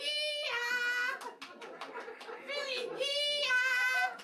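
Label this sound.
human voice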